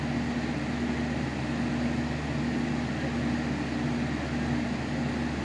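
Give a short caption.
A steady mechanical hum.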